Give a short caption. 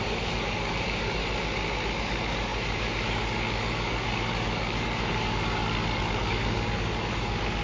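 Sonalika 750 DI tractor's diesel engine running steadily under load while pulling a fully loaded soil trolley through loose sand.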